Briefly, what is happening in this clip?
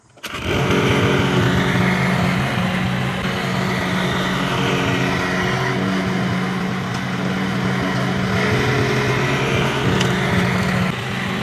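Small gasoline engine of lawn-care equipment running steadily under load.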